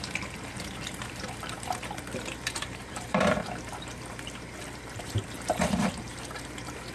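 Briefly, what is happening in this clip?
Kitchen tap running steadily onto hands peeling a hard-boiled egg over a plastic colander.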